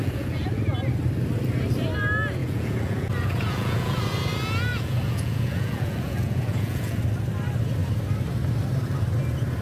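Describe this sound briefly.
Busy outdoor market ambience: scattered voices of vendors and shoppers over the steady low hum of motorbike engines running nearby.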